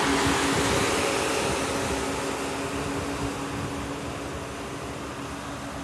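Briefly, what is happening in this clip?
Mercedes-Benz W140 S600's V12 idling with its cooling fan running: a steady whooshing hum over one constant low tone.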